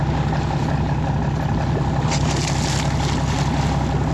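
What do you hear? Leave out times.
Boat engine running steadily at a constant drone.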